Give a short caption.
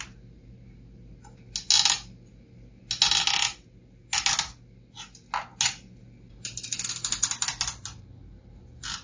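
Hands handling small plastic laptop parts, the ThinkPad's cooling fan with its cable and tape.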